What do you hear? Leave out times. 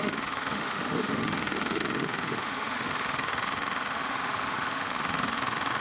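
Single-cylinder diesel engine of a two-wheel power tiller running steadily and working hard as it hauls a loaded cart of rice sacks through deep mud, with its knocking diesel beat throughout.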